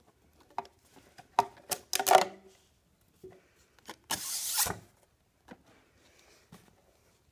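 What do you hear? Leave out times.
Hands unpacking a GoPro camera box: plastic and cardboard packaging rubbing, clicking and sliding apart.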